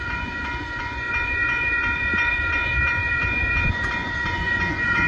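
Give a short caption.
Railroad crossing warning bells ringing steadily while the gates are down, over a low rumble.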